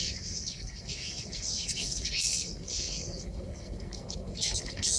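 Edible-nest swiftlets chittering: a rapid, continuous run of short high chirps, busiest near the end, over a steady low rumble.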